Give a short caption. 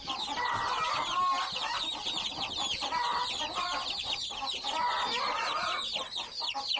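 A flock of young chickens peeping continuously: many short, high, falling peeps overlap without a break.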